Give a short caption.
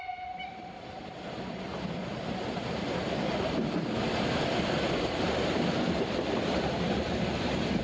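Narrow-gauge train running along the track, heard from on board at the front: a steady loud rumble with wheels clattering over the rails.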